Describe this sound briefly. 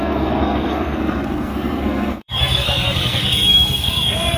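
Helicopter flying low overhead.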